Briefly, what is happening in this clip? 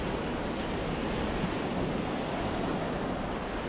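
Ocean waves breaking and washing up a sandy beach: a steady rushing surf that swells and falls back as each set comes in. A low wind rumble sits on the microphone underneath.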